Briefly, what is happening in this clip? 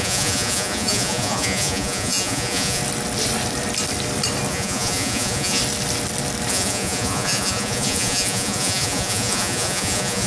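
Food sizzling on a hot teppanyaki griddle, a steady hiss.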